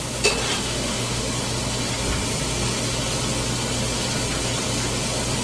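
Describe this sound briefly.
A frying pan sizzling steadily on the stove over a low steady hum.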